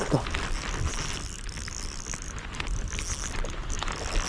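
Shimano Stradic CI4+ 2000 spinning reel being cranked, its gears and handle clicking and whirring as the lure is reeled in.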